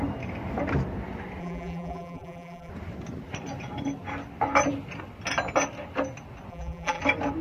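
Scattered metal clicks and knocks of tools and parts being handled at a Cummins ISX's opened timing gear train, starting about halfway through, over a steady low hum.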